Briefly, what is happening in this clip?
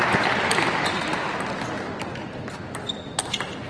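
Table tennis ball clicking off rackets and the table during a rally, a string of sharp, irregular clicks.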